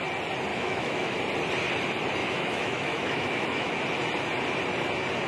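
Steady mechanical din of a hot steel rolling mill running, as red-hot bars pass through the roll stands, with a faint steady high whine.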